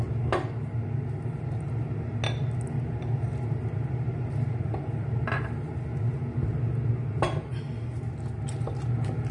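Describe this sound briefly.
Kitchen clatter.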